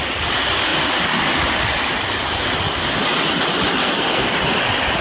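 Small waves washing onto a pebble beach, a steady surf noise, with wind buffeting the microphone.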